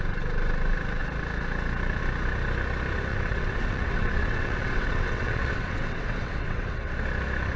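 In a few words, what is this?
go kart engine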